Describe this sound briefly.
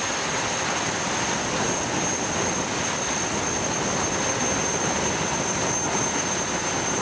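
Four 90 mm electric ducted fans of a 12,000-watt RC airboat running at high power: a loud rushing whine with a high steady tone.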